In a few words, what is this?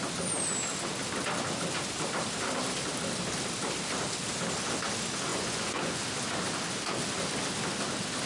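rain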